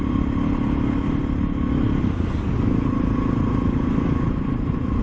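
Suzuki DR650SE's single-cylinder four-stroke engine running steadily at cruising speed, with wind rumbling on the microphone.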